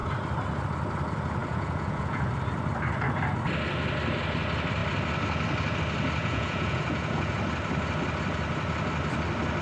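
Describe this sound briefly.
Diesel engines of a wheel loader and a crawler excavator running steadily.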